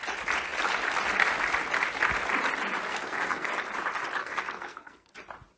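Audience applauding, a dense patter of many hands clapping that tapers off about five seconds in and then cuts off.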